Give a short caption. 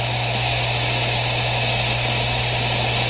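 Maxtor MaXLine Plus II 7200 RPM hard drive spinning: a steady hum under an even whirring hiss.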